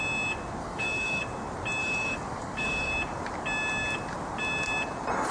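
Railway level crossing warning alarm beeping at an even pace, about one high-pitched beep a second, while the crossing is closed to road traffic. About five seconds in, a louder rush of noise takes over.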